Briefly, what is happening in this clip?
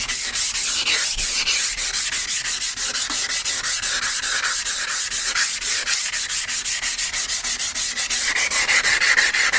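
An abrasive scouring pad is scrubbed rapidly back and forth along a steel hand-saw blade, making a loud, fast rasping rub that scours off rust loosened by a vinegar soak.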